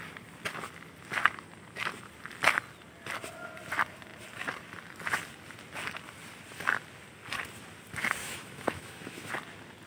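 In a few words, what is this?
footsteps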